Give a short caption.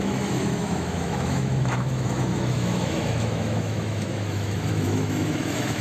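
Nissan Urvan van's engine running steadily.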